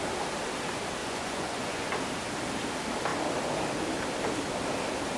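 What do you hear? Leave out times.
Steady hiss of an after-rain city ambience.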